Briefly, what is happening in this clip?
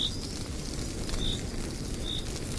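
Woodland ambience of insects buzzing steadily.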